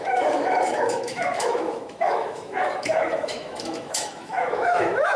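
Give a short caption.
Dogs barking in a shelter kennel room.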